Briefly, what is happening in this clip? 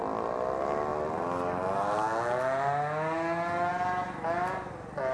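Motorcycle engine held at high revs through a wheelie.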